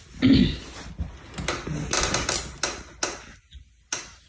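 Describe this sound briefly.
Cockapoo puppy wriggling on its back on a wooden floor and mouthing a plush monkey toy: irregular rustling of fur and plush, small scratches and clicks.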